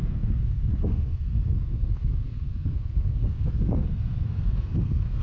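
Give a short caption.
Wind buffeting the camera's microphone in gusts.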